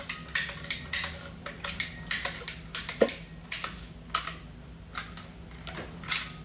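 Hand work at a shop bench: a string of sharp, irregular clicks and light metallic clinks, a few a second, over a steady low hum.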